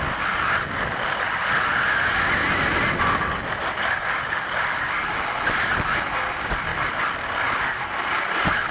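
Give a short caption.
On-board sound of an XRAY XB4 1:10 electric 4WD buggy driving laps on astroturf: the electric motor and drivetrain whine swells and fades with the throttle over a steady hiss of tyre and rushing-air noise.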